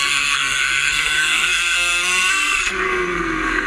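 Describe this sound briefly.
Onboard sound of a kart's BMB HAT two-stroke engine running hard at high revs.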